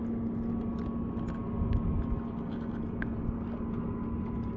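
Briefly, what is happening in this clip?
A caught bass and fishing tackle being handled and unhooked: scattered small clicks and scrapes over a steady low hum from the boat.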